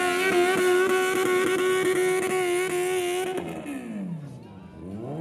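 Garden-pulling tractor's engine running at high, steady revs while dragging the pulling sled. About three and a half seconds in the revs fall away sharply to a low idle as the pull ends, then rise again near the end.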